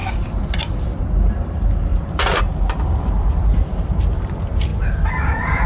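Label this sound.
rooster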